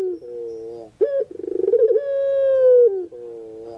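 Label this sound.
dove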